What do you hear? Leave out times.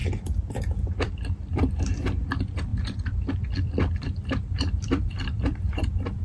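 Close-miked chewing of sauce-soaked lobster meat.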